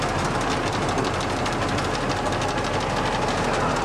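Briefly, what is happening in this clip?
A 1966 LeBlond 1610 Servo Shift heavy-duty engine lathe running under power, with a loud, steady mechanical clatter from its gear drive.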